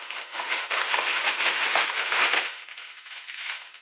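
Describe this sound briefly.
Plastic parcel packaging crinkling and crackling as a white plastic mailer bag is pulled open and the clear plastic bag inside is taken out.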